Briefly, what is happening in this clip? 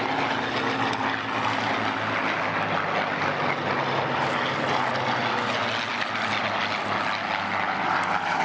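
Several Supermarine Spitfires' V12 piston engines running as the fighters fly past one after another.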